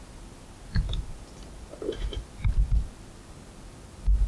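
A few scattered clicks of a computer mouse and keyboard, with soft low thuds, while a formula is copied and pasted into spreadsheet cells.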